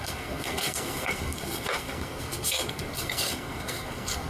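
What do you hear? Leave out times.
Hands handling a powered air respirator hood while taking it apart: irregular clicks and knocks of its hard plastic parts over the rustle of its fabric cover.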